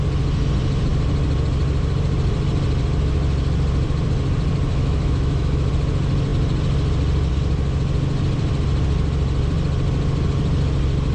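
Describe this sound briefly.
Helicopter in flight: the rotor and turbine engine make a loud, steady drone with a deep rumble beneath it.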